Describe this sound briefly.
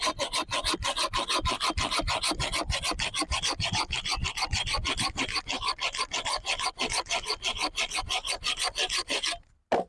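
Wolf Garten Saw Pro 370 Power Cut, a curved pruning hand saw, sawing through a tree stem with fast, steady back-and-forth strokes; its two-way teeth cut on both the push and the pull.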